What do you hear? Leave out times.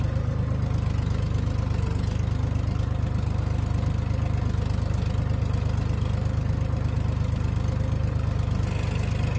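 Farm tractor's diesel engine running steadily, heard up close from the seat as the tractor drives across the field.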